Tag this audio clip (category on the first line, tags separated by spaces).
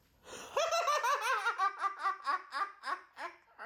Sound effects > Human sounds and actions
evil joker laugh